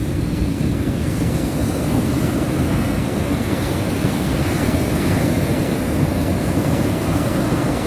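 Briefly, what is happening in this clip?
Ocean surf breaking on a beach.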